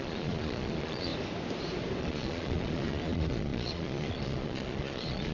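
Steady outdoor background rumble and hiss, with a few faint, brief high chirps scattered through it.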